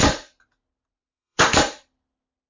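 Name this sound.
bang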